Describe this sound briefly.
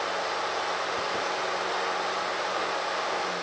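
Evaporator fan blowing through an open Prihoda fabric defrost damper: a loud steady air rush with a low motor hum.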